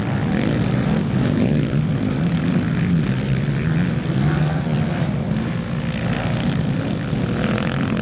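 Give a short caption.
Several motocross dirt bikes racing together through a corner, their engines running loudly and overlapping, rising and falling as riders throttle through the turn and pass.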